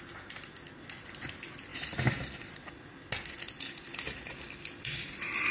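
Stainless steel link bracelet of an LPW Luna One watch clicking and clinking softly as the watch is handled and turned over, with a sharper click about three seconds in and a louder one near the end.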